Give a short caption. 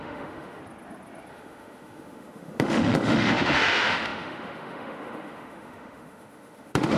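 Aerial firework shells bursting.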